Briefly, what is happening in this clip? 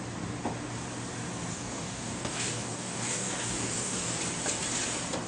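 Steady hum of commercial kitchen ventilation fans, with a few light clicks and knocks scattered through it.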